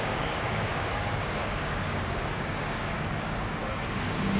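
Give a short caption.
Steady vehicle noise in a bus yard, with indistinct background voices.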